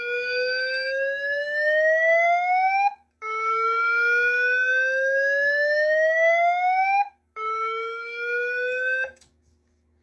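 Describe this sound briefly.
Siemens MXLV voice fire alarm panel sounding its slow whoop evacuation tone, triggered by a smoke detector in alarm.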